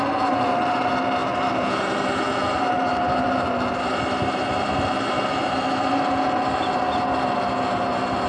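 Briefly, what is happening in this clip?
Sur-Ron electric dirt bike under way: the motor and drivetrain whine steadily, the pitch drifting slightly up and down with road speed, over a steady rush of wind and tyre noise.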